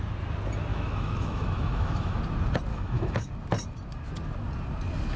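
Meat cleaver chopping pieces of grilled pork on a thick round wooden chopping board: about five sharp knocks at irregular intervals, over a steady low rumble.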